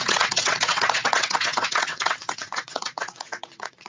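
A small group of people clapping, the claps thinning out and dying away near the end.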